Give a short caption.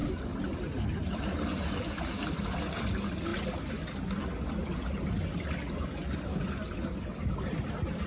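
Water splashing and sloshing in a cold plunge pool as bathers dunk and wade, over a steady noise of running water.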